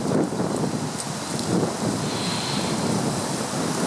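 Steady hiss of wind on the microphone with faint rustling, broken by a couple of soft low thumps.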